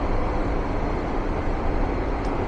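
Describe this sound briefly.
Jubilee line Tube train running through a tunnel, heard from inside the carriage: a steady loud rumble of wheels on rail.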